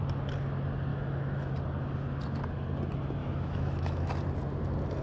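A steady low motor-like hum over a wash of outdoor noise, with a few light clicks and knocks as a magnet-fishing magnet and its rope are hauled up onto a stone seawall.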